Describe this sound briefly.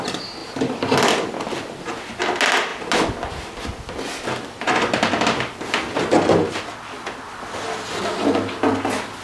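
Thin cedar strips knocking, clacking and rubbing against one another and against the hull as they are handled and fitted in place, in irregular short bursts.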